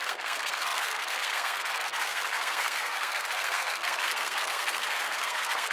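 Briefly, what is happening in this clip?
Steady, even rush of wind and airflow over the microphone of a camera on a small float aircraft in flight.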